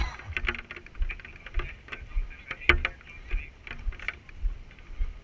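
Irregular clicks, knocks and low thumps from a vehicle cabin jolting along an uneven track, with one loudest knock about three seconds in.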